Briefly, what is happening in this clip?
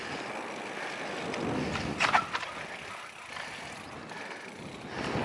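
Mountain e-bike riding down a dirt trail: tyres running over packed dirt, wind rushing over the microphone that swells and fades several times, and scattered sharp clicks and rattles from the bike.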